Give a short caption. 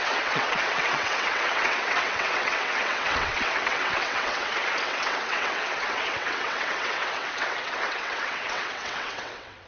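An audience applauding steadily.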